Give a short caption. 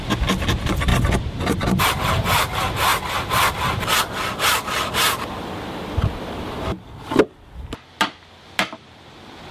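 Hand tools working green oak.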